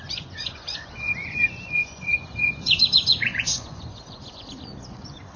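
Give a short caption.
Common nightingale singing.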